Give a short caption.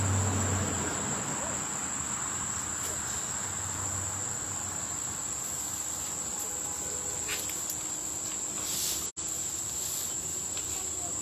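Insects chirring steadily at a high pitch.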